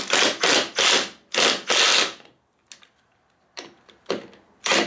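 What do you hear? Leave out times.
Cordless drill/driver running in a rapid string of loud short pulses as it drives the Torx bolts through the grab-handle bracket. Quiet handling clicks come first.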